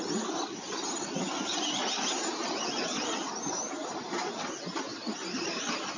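Several radio-controlled model racing trucks running around the track, their motors whining high and gliding up and down in pitch as they speed up and slow down, overlapping one another.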